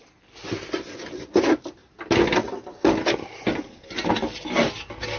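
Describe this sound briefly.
Thin titanium panels of a folding wood stove being folded and handled: a series of irregular light metal clanks and knocks, with softer rubbing between them.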